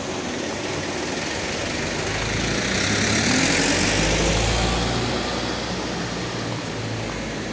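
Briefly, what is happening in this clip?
Street traffic: engines running at low speed.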